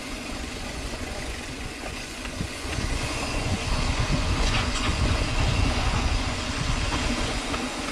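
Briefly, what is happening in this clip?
A car being driven, heard from inside.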